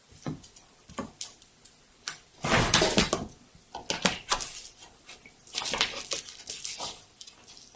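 A cat pouncing and scrambling after a feather wand toy on a wooden floor: soft scuffs, patters and thumps of paws and body, in several short flurries, loudest about two and a half seconds in.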